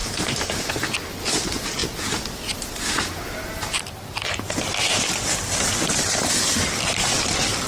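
Irregular crackling and snapping of twigs and leaf litter in bush undergrowth, with scattered sharp clicks that grow busier about halfway through.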